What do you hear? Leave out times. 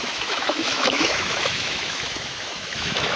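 Wind buffeting the microphone over the sound of sea water washing.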